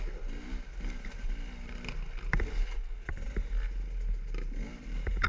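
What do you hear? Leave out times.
Sherco SE-R 250 two-stroke enduro bike's engine revving up and down as it is ridden over rough trail, with wind rumble on the helmet microphone. Several sharp knocks and clatters from the bike over rough ground.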